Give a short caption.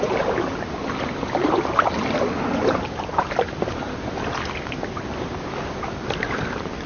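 Small stream trickling and gurgling faintly, with irregular little splashes and bubbling.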